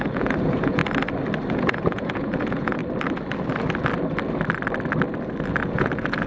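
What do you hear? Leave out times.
Trek Elite 8.6 cross-country mountain bike ridden over bumpy grass and leaves, heard from a camera mounted on the bike: wind rushing over the microphone, tyres rolling, and frequent clicks and rattles from the bike over the bumps.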